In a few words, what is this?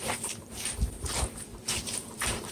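spatula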